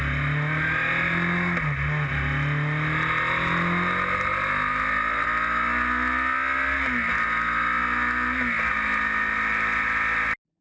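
Kawasaki motorcycle engine accelerating at road speed, its pitch climbing and then dropping at each of three gear changes. The sound cuts off suddenly near the end.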